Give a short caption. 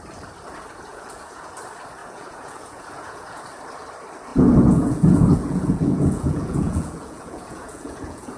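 Heavy rain falling steadily.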